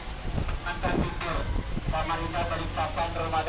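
Low, steady engine rumble of an open-sided tour bus rolling along. A voice talks over it for about the second half.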